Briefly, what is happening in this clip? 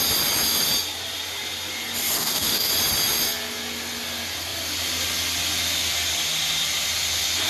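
Angle grinder with a cutting disc running steadily as it cuts through a granite countertop slab.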